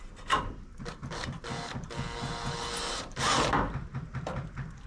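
Cordless drill driving a screw into a roof verge tile. A sharp click comes first, then the motor runs steadily for about a second and a half, followed by a louder, rougher clatter.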